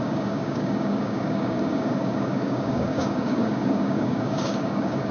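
Steady hum and rush of a large pot of water at a rolling boil on an electric stove, with a couple of faint light clicks about two and a half and four and a half seconds in.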